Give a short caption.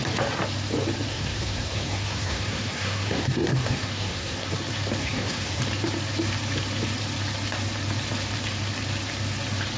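Chicken pieces sizzling steadily as they fry in oil in a wide pan, over a low steady hum.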